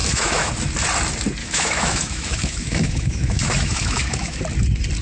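Water sloshing and splashing as a man wades inside a bamboo-slat fish trap and sweeps a round hand net through it, with a few short sharp splashes and knocks along the way.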